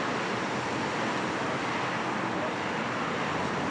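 Steady street traffic noise: cars running and passing slowly.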